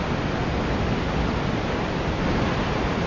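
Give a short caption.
Kern River flowing, a steady, even rush of moving water with no breaks.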